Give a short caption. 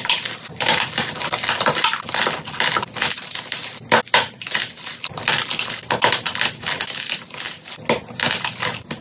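Hands crushing and crumbling blocks of gym chalk: a fast, dense run of crisp snaps and crunches as the blocks break apart.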